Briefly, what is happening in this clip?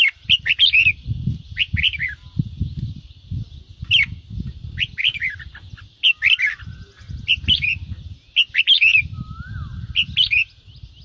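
Red-whiskered bulbul giving its harsh chattering 'ché' calls.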